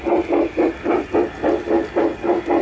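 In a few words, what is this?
model train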